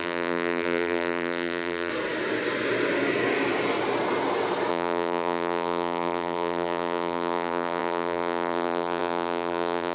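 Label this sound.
shower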